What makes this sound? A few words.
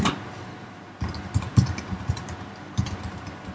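keyboard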